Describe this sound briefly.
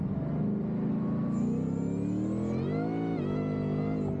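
Whipple-supercharged 5.0 Coyote V8 of an S650 Mustang GT running through its MBRP cat-back exhaust while driving.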